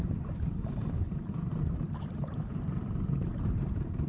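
Motorboat running steadily on open water, a dense low rumble with wind buffeting the microphone.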